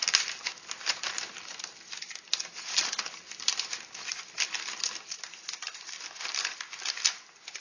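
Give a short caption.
Crinkling and crackling plastic as MRE food pouches are pushed and worked into a clear plastic flameless ration heater bag. The crackles come in an irregular stream.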